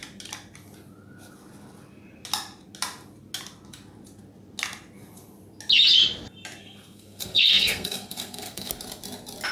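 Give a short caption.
Wire whisk beating an egg, milk and mango pulp custard mixture in a glass bowl, its wires clicking rapidly and evenly against the glass.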